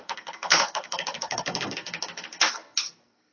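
Markers drummed fast on a wooden tabletop: a rapid flurry of sharp taps, many per second. It ends with a louder hit about two and a half seconds in and then stops.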